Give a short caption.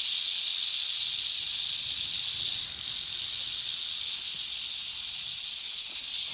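Snake hissing, several hisses layered into a continuous hiss.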